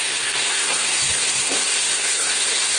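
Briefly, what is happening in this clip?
Onion, garlic, ginger and chilli masala paste sizzling in oil in a frying pan as a wooden spatula stirs turmeric through it, with a few soft scrapes of the spatula on the pan. The paste is well fried, its oil separating and rising to the top.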